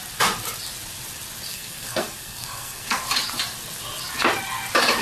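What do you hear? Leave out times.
Chicken stock boiling in a wok, a faint bubbling with several short, sharp ticks scattered through it.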